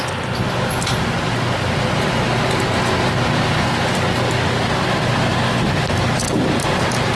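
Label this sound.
pistol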